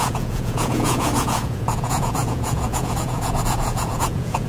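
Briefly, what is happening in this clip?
9B graphite pencil scratching across sketchbook paper in short, irregular strokes with brief pauses between them, over a faint steady low hum.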